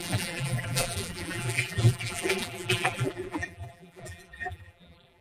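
Water running from a tap into a metal kitchen sink, with splashes and drips, dying away about three and a half seconds in.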